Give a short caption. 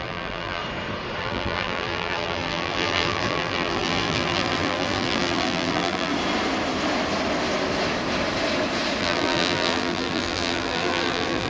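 Boeing 777 jet engines.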